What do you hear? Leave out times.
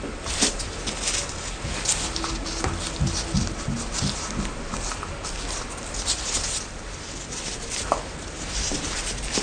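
Soft rustles, light taps and crinkles of gloved hands draping strips of pie dough over a plastic-wrapped aluminium foil loaf pan, with a few dull thumps.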